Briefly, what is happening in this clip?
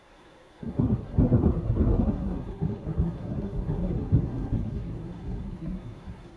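Thunderstorm: a steady hiss of rain.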